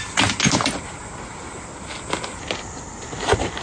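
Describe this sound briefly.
Loose stones and dry dirt being cleared by hand: stones clicking and clattering against each other amid scraping.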